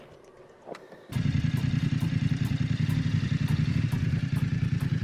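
Adventure motorcycle's engine starting abruptly about half a second in, then running steadily at idle with a fast, even pulse.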